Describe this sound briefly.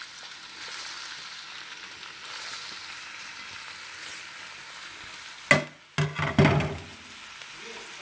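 Sliced onions sizzling in hot oil in an aluminium karahi, a steady hiss.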